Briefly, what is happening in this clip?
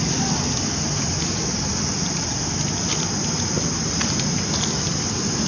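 Steady, shrill insect chorus running without a break.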